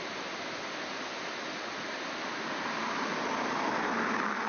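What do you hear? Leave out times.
Steady rushing of river water pouring over a low weir.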